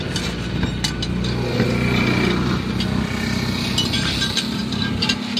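Steel tyre levers clicking and clinking against a truck wheel's steel rim as the tyre bead is pried off. Under it runs the steady hum of an engine.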